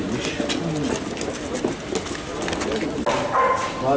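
Indistinct voices of a group of men talking among themselves, with no single clear speaker.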